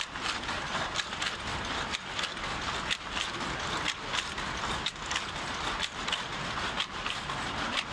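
Power loom running: a steady, loud mechanical clatter of sharp, evenly spaced knocks, several a second, as the loom weaves pick after pick.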